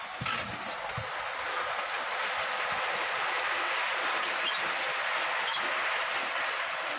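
Model train running past close by on its track: a steady rolling whirr of wheels and motor that swells as it nears and eases slightly, with small clicks from the rail joints. A single sharp knock about half a second in.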